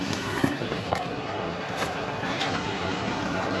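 Ram pickup truck's engine idling steadily, with a couple of small clicks in the first second or so.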